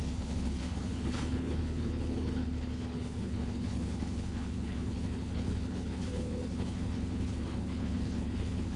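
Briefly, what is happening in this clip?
Alexander Dennis Enviro400 Trident double-decker bus's diesel engine idling while stationary, heard from inside the passenger saloon.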